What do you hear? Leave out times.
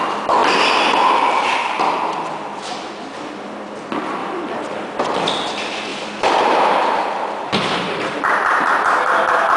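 Tennis balls struck by rackets, echoing in a large indoor tennis hall.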